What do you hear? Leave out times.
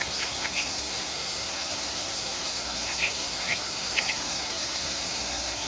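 Steady rush of a small waterfall splashing into a pond.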